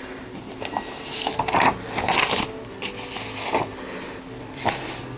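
Paper rustling and handling noise as a spiral-bound sketchbook is shifted and moved. The rustles come in irregular crackles, loudest in a cluster about one and a half to two and a half seconds in, with another brief rustle near the end.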